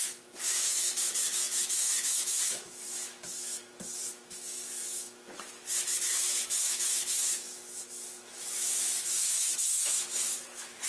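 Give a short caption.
Sandpaper sanding red oak: a loud, scratchy rasp in long runs broken by brief pauses, choppier in the later part, over a steady low hum.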